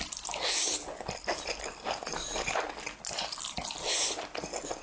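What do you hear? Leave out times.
Close-miked slurping and chewing of noodles in black bean sauce: wet sucking, smacking and a dense run of small mouth clicks.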